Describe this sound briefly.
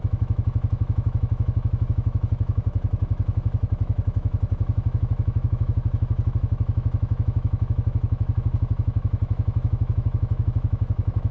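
Honda FourTrax Foreman ATV's single-cylinder engine idling steadily, its firing pulses even and unchanging.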